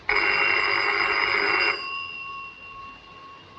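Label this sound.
telephone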